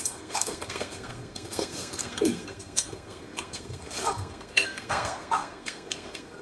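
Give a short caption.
Eating sounds: chopsticks clicking against a ceramic noodle bowl, with noodle slurping and chewing.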